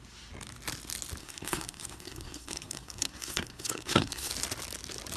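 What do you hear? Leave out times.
Plastic wrapping on a DVD case crinkling and tearing under the fingers.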